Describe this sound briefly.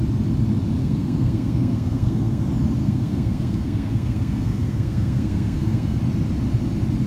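Cabin noise inside a Boeing 777-300ER in climb, from a window seat over the wing: a steady low rumble of its GE90 engines and airflow.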